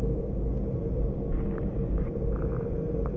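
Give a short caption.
Aero L-29 Delfin jet trainer in the climb just after takeoff: a steady low rumble of its single turbojet and the airflow, with a constant hum.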